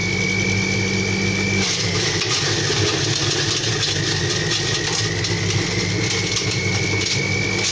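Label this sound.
juicer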